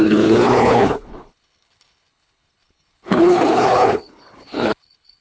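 Hippopotamus calling: two loud, deep calls about three seconds apart, each a little over a second long, then a brief short call just after the second.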